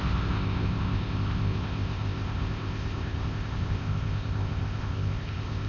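Diesel engine of a ready-mix concrete mixer truck running steadily at a constant speed, a low, even drone.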